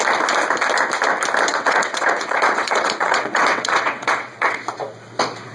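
Audience applauding, thinning out to a few scattered claps about five seconds in.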